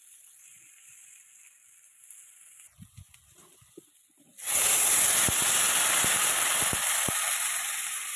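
Water poured into a hot kadai of frying spiced vegetables. It bursts into a loud sizzle about four and a half seconds in, which slowly dies down over the next four seconds. Before the pour there is a faint sizzle with a few light knocks.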